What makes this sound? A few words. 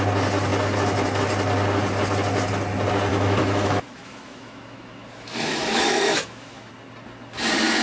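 drill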